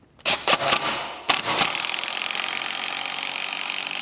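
Cordless power driver driving a 5/16-inch lag bolt into a 4x4 timber brace: a few short trigger bursts to start the bolt, then a steady run of about two and a half seconds as the bolt is driven home.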